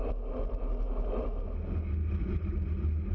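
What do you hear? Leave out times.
Steady rush of wind and road noise on a handlebar-mounted camera on a moving road bike, heavy in the low end.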